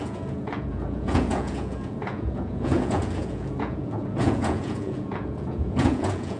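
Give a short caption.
Sheet-covering (laminating) roller machine running with a steady low hum.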